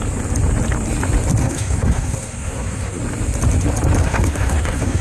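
Mountain bike rolling over a rough dirt and gravel trail: a continuous crunching, rattling noise from the tyres and bike, with scattered knocks and a low rumble, under a steady high hiss.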